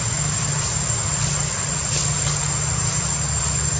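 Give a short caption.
Steady, high-pitched drone of insects calling, one unbroken tone, over a low steady rumble.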